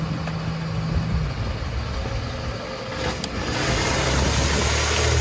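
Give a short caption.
Garbage truck's diesel engine idling, with a few sharp clanks as a trash can is dumped into the rear hopper and dropped in the road.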